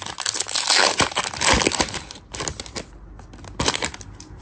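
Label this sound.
card pack wrapper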